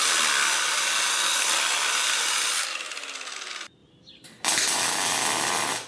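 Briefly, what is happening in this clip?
Angle grinder cutting through tack welds on a steel table frame.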